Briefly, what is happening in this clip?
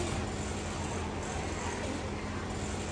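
Steady street-traffic noise with a low hum, and faint voices now and then.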